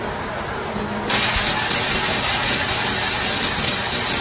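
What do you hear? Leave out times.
Electric arc welding on the steel axle housing of a Ford 9-inch rear end.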